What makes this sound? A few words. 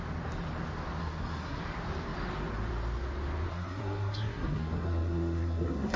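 outboard motor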